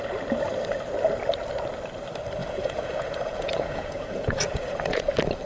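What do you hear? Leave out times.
Muffled underwater rush and gurgle heard through a submerged camera moving over the reef, with a few sharp knocks.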